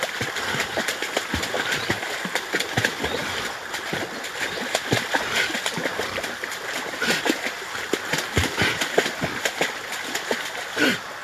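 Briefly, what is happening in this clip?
Staffordshire Bull Terrier thrashing and splashing in lake water as she tugs at an overhanging tree branch with her teeth: continuous churning water with irregular sharp splashes.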